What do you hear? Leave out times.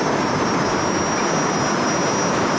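Steady rush of flowing river water.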